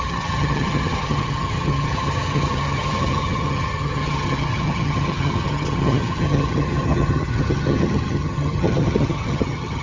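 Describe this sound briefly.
Iveco Acco side-loader rubbish truck idling at the kerb, its diesel engine revved to drive the hydraulic packer as it packs out (compacts) its load.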